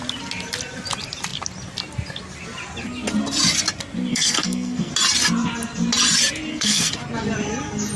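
A thick chicken curry being scraped out of a metal wok onto a plate. Light clinks come first, then about five loud scrapes against the pan in the middle.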